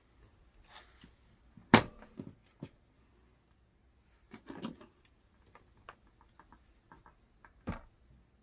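Hard plastic RC car parts and steel water pump pliers clicking and clacking as they are handled. There is a sharp clack about one and a half seconds in, a cluster of clacks around five seconds, a run of light ticks after that, and another clack near the end as the pliers close on a part.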